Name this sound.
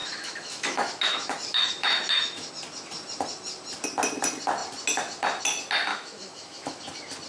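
mortar and pestle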